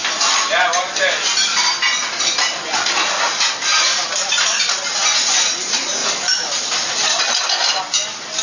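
Busy commercial kitchen during service: steady clatter and clink of metal pans, pots and utensils over a frying sizzle.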